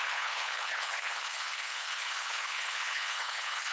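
Steady rushing cabin noise of an MH-53E Sea Dragon helicopter in flight, with a faint, steady high-pitched whine.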